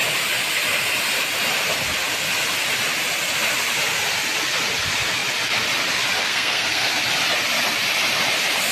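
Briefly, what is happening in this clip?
Waterfall plunging down a rock face onto boulders and into a shallow pool.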